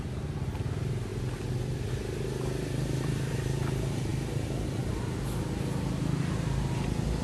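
An engine running steadily with a continuous low hum.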